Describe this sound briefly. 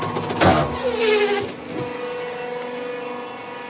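Hydraulic coir pith block press running with a steady pitched hum.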